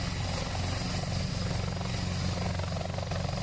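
Military helicopter running with its main rotor turning: a steady, rapid blade chop over a low drone, with a faint high turbine whine.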